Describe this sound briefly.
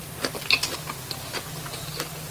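A person biting and chewing spicy shrimp wrapped in curly lettuce with chili sambal, close to the microphone: many sharp crunches and mouth clicks at an irregular pace.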